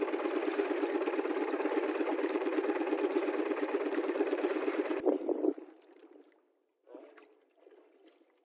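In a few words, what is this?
boat engine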